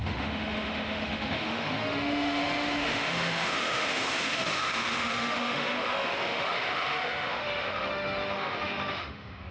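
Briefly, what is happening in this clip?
Two separate drag runs by pairs of gasser drag cars, their engines at full throttle. The engine pitch climbs and drops back again and again as the cars pull away and shift.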